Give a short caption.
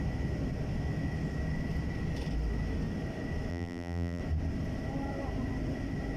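Steady engine and road rumble of an airport shuttle bus driving, heard from inside the cabin, with a thin steady high tone throughout.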